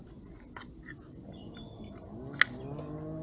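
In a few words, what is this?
dog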